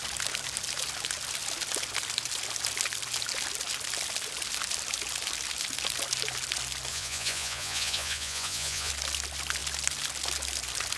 Sound effects > Natural elements and explosions
250710 20h24 Esperaza Place de la laïcité - NW edge - Top of fountain - MKE600
Subject : Recording the fountain from Place de la laicité in Esperaza. Here focusing on top of the fountian. Sennheiser MKE600 with stock windcover P48, no filter. Weather : Processing : Trimmed in Audacity.
2025, Aude, Hypercardioid, MKE-600, MKE600, FR-AV2, Juillet, Shotgun-microphone, Single-mic-mono, 11260, Esperaza, top, output, Tascam, Shotgun-mic, July, Sennheiser